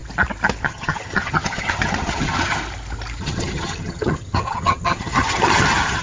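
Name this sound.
geese and ducks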